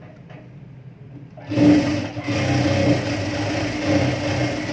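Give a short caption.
Industrial sewing machine stitching along the double-folded edge of a blouse piece, running in bursts with a steady hum. There are two short runs.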